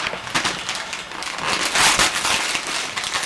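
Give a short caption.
Gift wrapping paper being torn and crinkled close to the microphone: a dense run of crackles and sharp rips.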